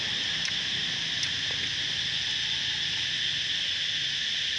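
Steady, high-pitched drone of an insect chorus, with three short sharp clicks.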